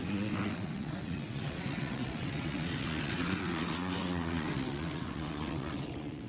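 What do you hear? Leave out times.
Motocross dirt bikes racing on a track, engines revving hard and dropping off again and again as the riders work the throttle over the jumps and past the spectators.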